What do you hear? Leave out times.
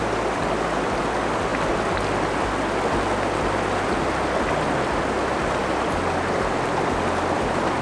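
Fast river rapids rushing over rocks: a steady, even wash of water.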